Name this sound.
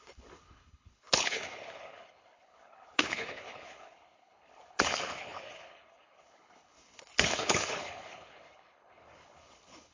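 rifle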